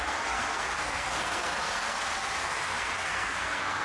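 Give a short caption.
Airbus A330-200 airliner on short final approach, its jet engines making a steady, even roar that holds without a break. Gusty crosswind on the microphone adds an uneven low rumble.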